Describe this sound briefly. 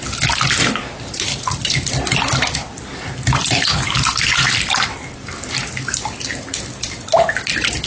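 Wire whisk beating a runny batter of milk and eggs in a glass bowl: faint, irregular sloshing and splashing.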